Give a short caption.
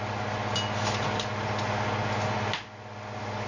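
Butter-and-flour roux sizzling in a stainless steel pan over a steady electrical hum, with a few light clicks.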